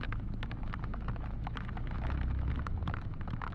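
Heavy rain, the drops hitting the waterproofed camera in dense, irregular ticks, over the low steady rumble of a motorcycle riding through it.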